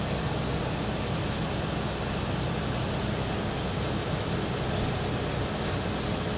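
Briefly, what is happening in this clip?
A large engine runs steadily.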